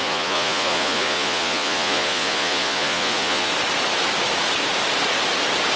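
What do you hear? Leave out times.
River water rushing over rocks in a small whitewater cascade, a steady, unbroken rush.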